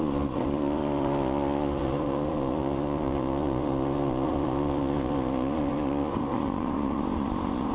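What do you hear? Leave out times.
Pit bike engine running under way on the road, close to the microphone.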